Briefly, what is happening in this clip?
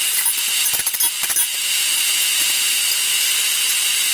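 Hammer blows on hot 5160 steel at an anvil, coming quickly and unevenly, with the anvil ringing through them as the bowie knife blade is forged.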